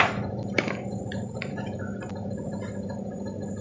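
Scissors snipping through young vegetable fern shoots: a few sharp clicks, the loudest about half a second in and a second one soon after, then fainter snips.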